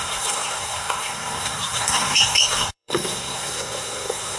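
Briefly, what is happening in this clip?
Small feeder songbirds giving short, high chips and calls.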